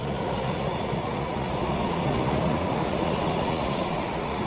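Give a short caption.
TRA EMU700-series electric commuter train pulling away from the platform, its traction motors whining in a rising pitch as it gathers speed, growing louder as the cars run past.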